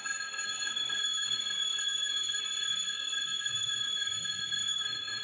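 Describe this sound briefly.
Electric warning bell of a railway pedestrian crossing signal ringing continuously in one steady metallic ring, sounding while the crossing shows red for closed.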